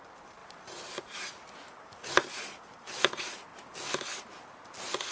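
Chef's knife slicing an onion into half rings on a wooden cutting board: separate faint cuts, each ending in a sharp tap of the blade on the board, about one a second.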